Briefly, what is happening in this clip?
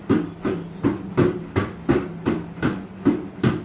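A football slapping into the hands as it is passed rapidly around the waist, hand to hand.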